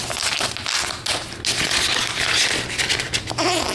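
Canadian polymer banknotes being handled and counted, then slid into a clear plastic cash envelope. The sound is a run of crisp, irregular rustling and crinkling with quick flicks of the notes.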